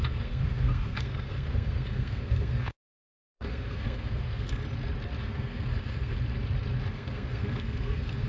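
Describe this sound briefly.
Steady low rumble of wind and road vibration on the microphone of a bike-mounted camera during a slow uphill road-bike ride, with a few faint clicks.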